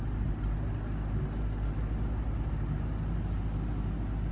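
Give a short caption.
Steady low rumble of a Boeing 777's jet engines on final approach with the landing gear down.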